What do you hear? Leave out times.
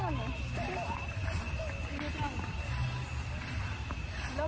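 Voices talking away from the microphone, with a few sharp knocks and a faint steady high tone throughout.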